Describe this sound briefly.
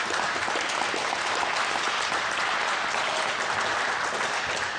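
Audience applauding.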